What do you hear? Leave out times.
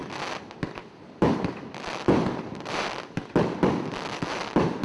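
Consumer firework cake firing.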